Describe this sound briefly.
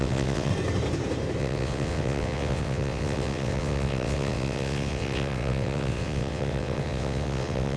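Double-stack intermodal freight cars of a Union Pacific train rolling past close by: a steady rumble and clatter of steel wheels on the rails. The train is coasting downgrade, so no locomotive engine is heard.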